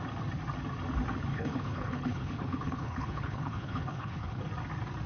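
Steady low rumble of water being pushed through a hot-water boiler's heating loop by the fast-fill valve while the system is purged of air.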